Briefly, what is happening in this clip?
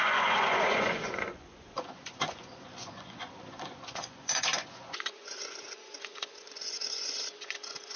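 Hand file rasping across the edges of a steel face mill body in short, irregular strokes.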